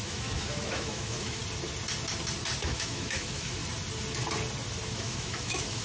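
Busy restaurant wok station: a steady low rumble from the extractor hood and burners, with scattered metallic clinks and knocks of a ladle and utensils against the wok and pots. A quick run of clinks comes around the middle, the loudest knock just before it.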